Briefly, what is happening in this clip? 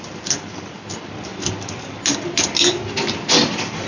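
Eating sounds: a run of light, irregular clicks and taps, the kind made by a utensil against food and takeaway containers and by chewing.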